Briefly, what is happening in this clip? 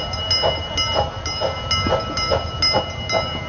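A 1/3-scale 1905 steam locomotive running past with its passenger cars, giving rhythmic beats that quicken as it gathers speed.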